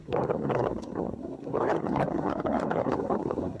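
Wind buffeting the camera microphone: a loud, uneven rushing.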